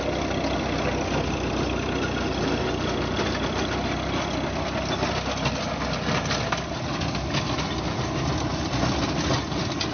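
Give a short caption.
John Deere 3028EN compact tractor's three-cylinder diesel engine running steadily under load while its PTO drives a rear-mounted Greensystem RT6012 rotavator, the spinning blades churning through dry soil. A few sharp knocks stand out over the steady noise.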